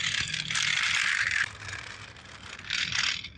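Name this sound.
toy car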